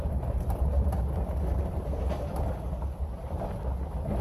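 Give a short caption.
Low, steady rumble of a vehicle's engine and tyres rolling slowly over a rough gravel road, heard from inside the cab, with scattered small knocks and rattles.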